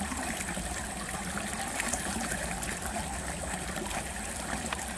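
Water gushing steadily out of a pipe outlet in a mud bank and splashing into a pool, a constant even rush of pouring water.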